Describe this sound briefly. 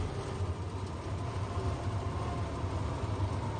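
Diesel engine of a Kubota rice combine harvester running steadily while it harvests, a constant low drone with mechanical clatter over it.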